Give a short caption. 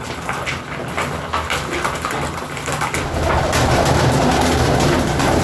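Flock of domestic pigeons feeding at a seed tray: continuous cooing mixed with many sharp clicks of beaks pecking the tray and wings flapping.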